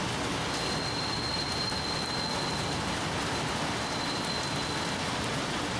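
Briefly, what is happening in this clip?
Steady rain falling on bamboo leaves and grass: an even hiss of raindrops with a few faint drip ticks.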